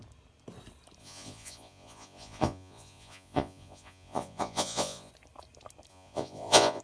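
Spatula stirring a thick chicken curry in a pan: wet squelching of the sauce and irregular knocks and scrapes of the spatula against the pan, a cluster around the middle and the loudest near the end.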